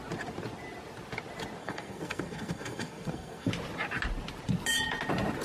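Light plastic clicks and a few soft knocks as the hard plastic cap of a Porter-Cable cordless drill battery pack is handled and pressed onto its case during reassembly, busier about three and a half to four and a half seconds in.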